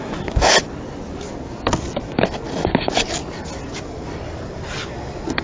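Close handling noise from painted boards being handled against the body-worn camera: rubbing and scraping, with a short scrape about half a second in and a few sharp clicks and knocks between about one and a half and three seconds in.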